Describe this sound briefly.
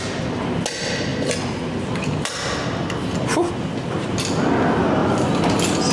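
Hand tools working on a metal elevator call-button faceplate: a scattered run of sharp metallic clicks and taps as the plate is unscrewed, pulled from the wall and its wires are cut, over a steady background murmur.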